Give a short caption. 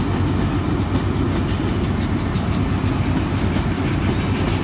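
Railway coaches rolling past steadily, wheels clattering over the rails.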